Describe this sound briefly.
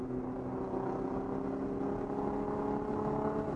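Nissan 300ZX Z32 twin-turbo V6 pulling under acceleration, heard from inside the cabin. The engine note climbs slowly and grows louder.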